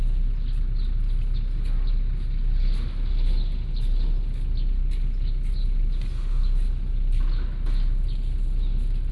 北寮漁港, Huxi Township - In the fishing port
In the fishing port